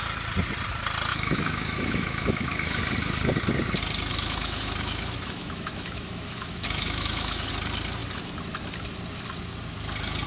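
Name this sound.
water pouring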